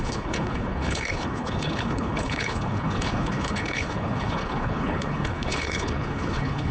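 Coins fed one at a time into a vending machine's coin slot: five short metallic clinks, one to two seconds apart, as each coin drops through the coin mechanism, until the credit covers a drink. Steady low rumble underneath.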